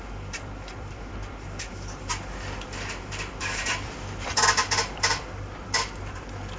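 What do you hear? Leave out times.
Scattered light clicks from someone working at a computer.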